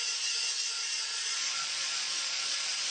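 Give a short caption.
Angle grinder with a flap disc, stood on edge and run along aluminum diamond plate to rough up the metal for adhesive: a steady motor whine over a scratchy grinding hiss.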